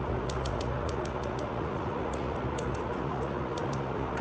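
A small plastic toy dish rack being handled, giving a dozen or so light, irregular clicks, over a steady background hum and hiss.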